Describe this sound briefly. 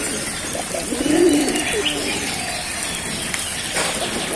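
Domestic pigeons cooing.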